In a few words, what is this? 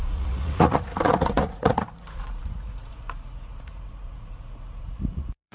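car tyre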